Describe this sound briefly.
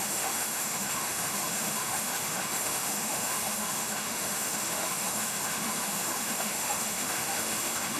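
Water-well drilling rig running steadily as its drill rod bores down into the ground.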